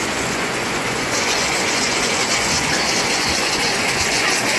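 Beef liver stew with potatoes and carrots simmering in a pan on an induction cooktop, its thick sauce bubbling with a steady, fine crackle.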